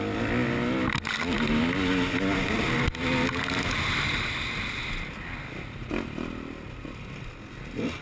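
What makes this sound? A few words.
engine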